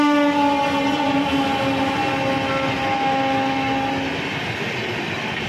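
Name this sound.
train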